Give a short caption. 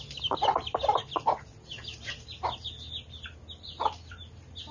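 Chickens clucking as they peck at scattered feed, in quick runs of short clucks.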